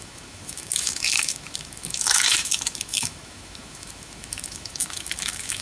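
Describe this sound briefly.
Hands squeezing and breaking apart a ball of water-soaked, mushy recycled soap scraps.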